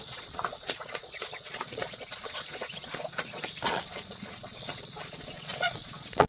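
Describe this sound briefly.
Irregular small clicks and taps of grain being pecked by ducklings and worked by hand on a feed board, over a steady high-pitched insect drone.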